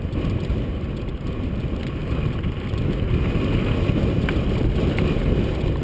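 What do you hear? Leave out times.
Riding noise from a mountain bike on a dirt singletrack: a steady rumble of wind on the microphone and tyres on the trail, with the bike's rattling and a few sharp clicks.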